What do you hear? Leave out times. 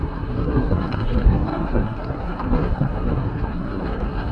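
Wind buffeting an action camera's microphone on a moving bicycle, over the rumble of wide 700x45c tyres rolling on concrete. A few sharp clicks or rattles from the bike.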